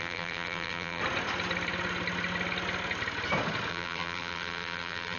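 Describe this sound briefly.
Diesel tractor engine running steadily at idle.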